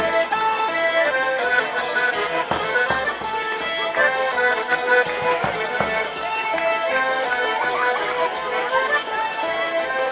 aleja Jerzego Fedorowicza, Białystok, Poland - Potańcówka nad Białą pt 1
27 August 2018, 17:41